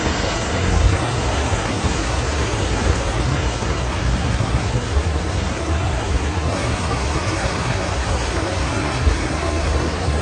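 Steady rush of wind and rain in a thunderstorm, with gusts buffeting the microphone in an uneven low rumble.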